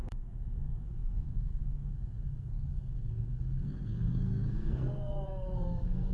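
Steady road and engine rumble inside a car's cabin. About three and a half seconds in, a loud motorcycle engine revs up and its note then slowly falls away. The bike's engine is noisy.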